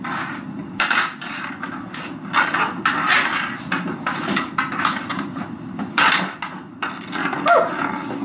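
Hockey sticks clacking and knocking against a concrete floor, each other and the ball or puck in a quick, irregular run of sharp hits, with a brief squeak late on.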